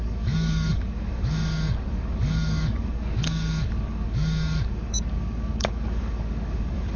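Mobile flip phone buzzing with an incoming call or message. It gives five short buzzes about once a second, then stops, with a few sharp clicks.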